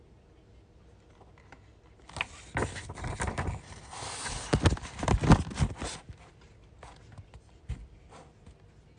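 Paper rustling as a paperback book's page is turned and smoothed flat by hand, starting about two seconds in and lasting a few seconds, followed by a few light taps.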